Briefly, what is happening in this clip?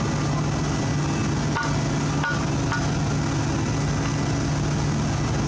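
Heavy diesel engines of an asphalt paver and a dump truck running steadily at a low, constant drone while the truck tips its load into the paver.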